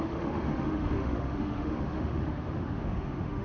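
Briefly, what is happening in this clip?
Hong Kong double-decker electric tram running along its rails.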